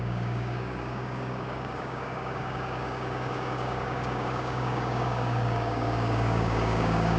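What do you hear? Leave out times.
2002 Dodge Ram dually's 24-valve Cummins diesel running at low speed, growing steadily louder as the truck drives up and pulls in close.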